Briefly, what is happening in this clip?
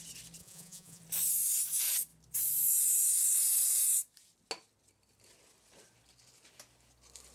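A paintbrush scrubbing solvent into softened underseal on a car's floor pan, in quick, continuous rubbing strokes.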